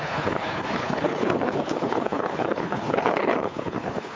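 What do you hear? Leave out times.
Wind rumbling on the microphone in uneven gusts.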